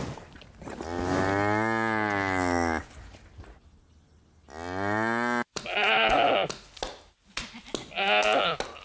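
Cow mooing: one long call that rises and falls, then a shorter rising moo about five seconds in that cuts off suddenly. After that come quavering bleats from livestock, with many sharp clicks among them.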